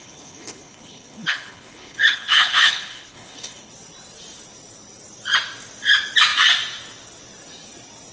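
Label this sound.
parrot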